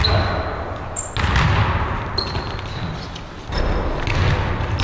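A basketball bouncing on a hardwood court in a large sports hall, with knocks of the ball and players' feet and short high sneaker squeaks, all echoing.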